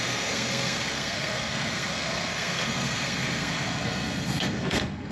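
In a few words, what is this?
door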